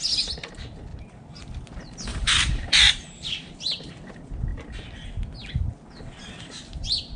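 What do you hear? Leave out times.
Small birds at a feeder chirping in quick, short notes throughout, with wing flutters and low thumps close to the microphone.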